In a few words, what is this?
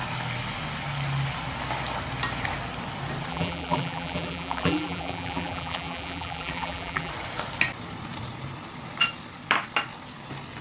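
frying pan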